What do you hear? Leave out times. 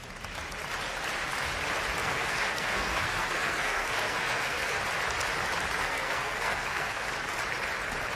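Theatre audience applauding the conductor's entrance into the orchestra pit.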